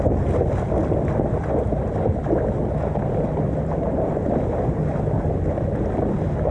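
Wind buffeting the microphone: a steady rumbling rush of noise.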